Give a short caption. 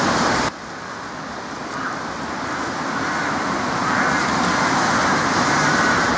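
Crows cawing repeatedly over a loud, steady rushing background noise.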